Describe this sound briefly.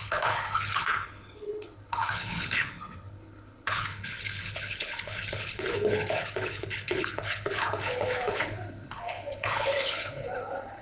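A steel spoon stirring thin lentil batter in a steel bowl: steady wet swishing, with a few short clinks of the spoon against the bowl's side.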